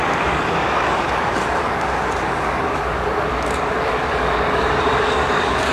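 Rolls-Royce Trent 500 jet engines of an Airbus A340-600 running as the airliner moves along the runway. The sound is a steady rushing noise with a held mid-pitched whine.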